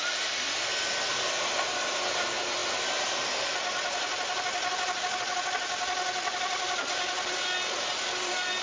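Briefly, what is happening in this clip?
A sharp click.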